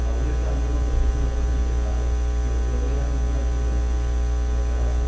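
Steady electrical mains hum with a buzz of many evenly spaced overtones, coming through the church's microphone and sound system.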